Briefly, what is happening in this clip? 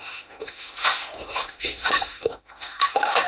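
Irregular clinks and knocks of a metal cooking pot and lid, with a calf rustling and chewing straw and rice in a feeding trough.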